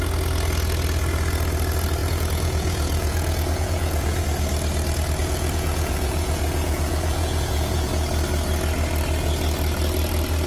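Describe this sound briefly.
Diesel tractor engine running loudly and steadily.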